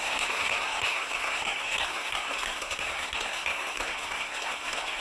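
Audience applauding: dense, steady clapping from many people, easing slightly toward the end.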